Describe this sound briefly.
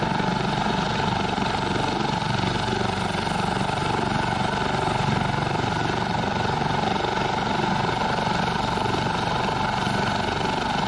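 Eurocopter AS365 N3+ Dauphin twin-turbine helicopter running on the ground with its main rotor turning: a steady turbine whine over rotor and fenestron tail-fan noise.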